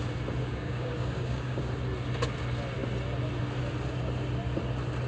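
A running engine's steady low hum, with one sharp click about two seconds in.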